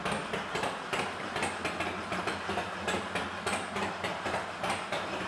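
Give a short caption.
Harley-Davidson Twin Cam 88 V-twin in a 2001 Dyna Super Glide running at idle through aftermarket Vance & Hines exhaust pipes.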